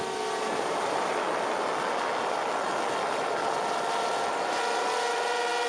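DJI Spark quadcopter's propellers whining in flight, recorded close up by a camera slung beneath it. The steady whine gives way to a rough rushing noise about half a second in, then returns and climbs slightly in pitch.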